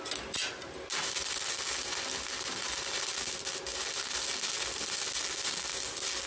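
Stick (arc) welding with a 2.5 mm 6013 electrode: a few sharp clicks as the rod tip touches the plate, then the arc catches about a second in and crackles steadily while a bead is laid.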